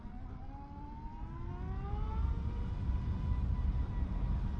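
Motorcycle speeding up: its tone rises in pitch for about two and a half seconds, then holds steady, over a low wind rumble on the microphone.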